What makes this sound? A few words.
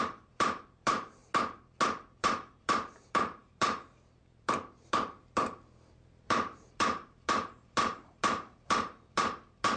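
blacksmith hammer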